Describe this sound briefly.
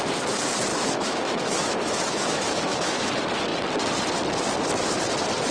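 Wind buffeting the camera's microphone.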